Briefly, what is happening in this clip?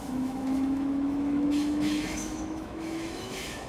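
Sotetsu 10000 series electric train heard from inside the carriage.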